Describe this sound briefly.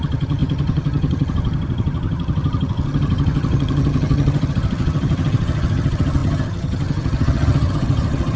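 Motorcycle engine running steadily while the bike is ridden, heard from the rider's seat, with a rapid, even pulse.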